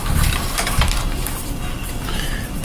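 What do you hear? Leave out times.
Stepcraft 2 CNC Z-axis carriage and its roller bearings in the aluminium linear track, handled and shaken.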